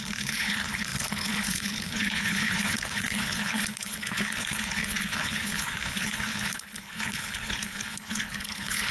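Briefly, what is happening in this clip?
29er mountain bike rolling over rocky dirt singletrack: continuous crunch of tyres on gravel and stones, with the bike and handlebar-mounted camera rattling over the bumps.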